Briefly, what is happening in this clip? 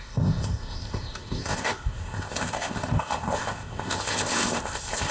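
Rummaging through gear and handling plastic snack packaging.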